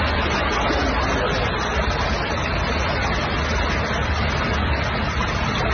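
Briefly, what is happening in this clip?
Steady rushing road noise of a moving car, with a low rumble underneath and no distinct knocks or horns.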